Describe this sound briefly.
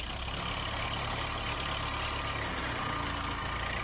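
Case 830 tractor engine running steadily, heard close up, as the tractor drives with its front loader.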